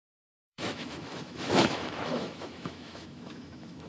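Rustling and scraping of a cardboard shipping box and paper being handled and cut open with scissors, beginning just under a second in, with the loudest rustle about one and a half seconds in and a few light clicks after.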